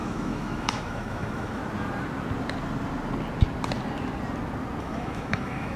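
Ballfield ambience: faint distant voices of players and spectators over a steady background hum, broken by a few light clicks and one low thump about halfway through.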